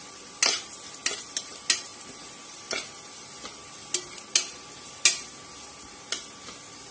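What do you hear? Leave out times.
Steel ladle stirring sliced onions and spices frying in oil in an aluminium pressure-cooker pot, with irregular sharp clinks and scrapes of metal on metal over a steady sizzle.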